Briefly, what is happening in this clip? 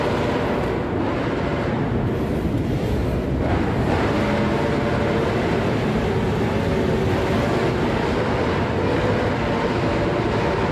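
Motorcycle engines of a large group ride running together inside a road tunnel: a steady, loud drone of engines and road noise that holds at an even level.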